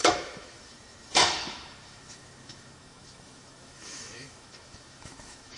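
Two metallic bangs about a second apart from the sheet-metal belt-drive cover of a Hardinge TM mill being handled, the second louder and ringing on briefly.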